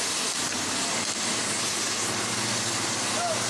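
Cutting torch burning through structural steel: a steady hiss with scattered sharp pops.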